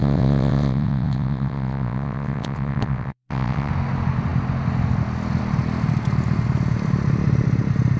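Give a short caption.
Single-cylinder engine of a 125cc pit bike running as it is ridden around, its pitch rising and falling with the throttle.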